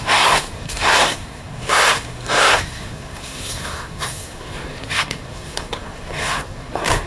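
Hands rubbing across wet net laid over silk fibres in a tray, working out air bubbles: soft swishing strokes about every three-quarters of a second that then grow fainter. A single sharp tap comes near the end.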